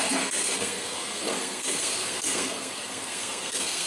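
Steel spatula knocking and scraping against a metal kadhai while fried potatoes and cauliflower are stirred into the masala, over a low sizzle. There are about six sharp knocks, the loudest right at the start.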